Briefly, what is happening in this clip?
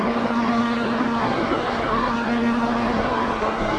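Tokaido Shinkansen train standing at the platform.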